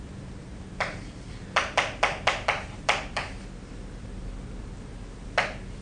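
Chalk knocking and tapping on a chalkboard as characters are written. There is one sharp tap about a second in, then a quick run of about seven taps over the next second and a half, and one more tap near the end.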